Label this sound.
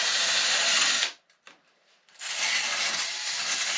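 drill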